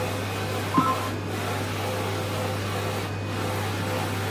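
Steady background noise of laboratory equipment: a continuous low electrical hum over an even machine hiss.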